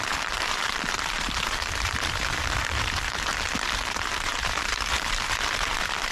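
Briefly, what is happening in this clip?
Steady rain falling on a tent's flysheet, heard from inside the tent: an even hiss made of many small drop taps.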